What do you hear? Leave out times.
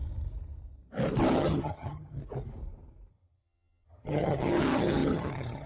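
The MGM logo's lion, Leo, roaring.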